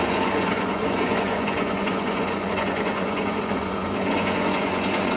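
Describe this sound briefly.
Electric drill running steadily as a twist bit bores the tang hole into a laminated wooden knife-handle block.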